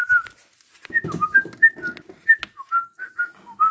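A quick run of short, clear whistled notes stepping up and down like a little tune, with a few soft clicks and handling rustle among them.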